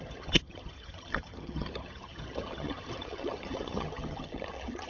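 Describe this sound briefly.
Small waves lapping and sloshing against breakwater rocks in an uneven wash, with a few sharp clicks.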